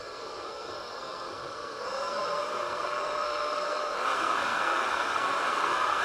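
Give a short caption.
OMXE Opal 21 V cordless air blower running on its variable-speed trigger: the motor and fan start faintly and speed up in several steps.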